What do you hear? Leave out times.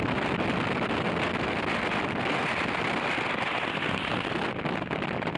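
Wind rushing over a motorcycle-mounted camera's microphone at highway speed, with tyre and road noise underneath: a steady rushing hiss that swells and eases a little, with no engine note standing out.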